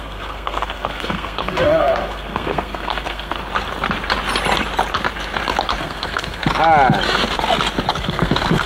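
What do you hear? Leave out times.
Hooves of a two-horse hay cart clopping on a rough, muddy dirt road.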